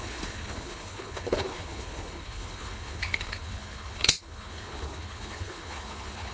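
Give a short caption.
A few light clicks and knocks of 3D-printed plastic parts being handled: an orange drill-centring guide shaped like a telephone handset is lifted off its wall-mounted cradle.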